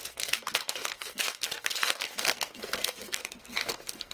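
Baseball trading cards being thumbed one by one off a stack: a quick, uneven run of light flicks and slides of card stock on card stock.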